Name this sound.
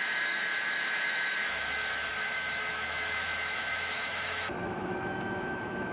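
jet engine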